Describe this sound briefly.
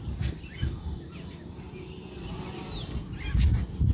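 Jungle babblers calling.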